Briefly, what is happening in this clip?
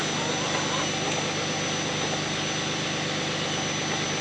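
An engine idling steadily with an even, unchanging hum.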